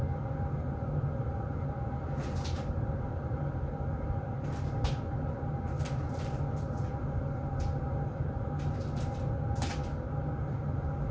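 Heater vent blowing steadily: a low rumble of moving air with a faint steady hum, broken by several faint ticks.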